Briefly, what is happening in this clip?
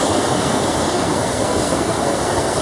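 Steady rush of a fast-flowing river over rocks.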